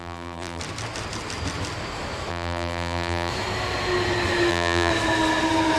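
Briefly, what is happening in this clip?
Tobu 60000 series electric train pulling into a station: its motor whine falls steadily in pitch as it brakes and grows louder as the cars pass close.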